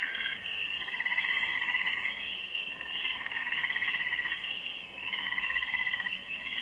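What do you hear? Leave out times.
Night-time spring chorus of frogs.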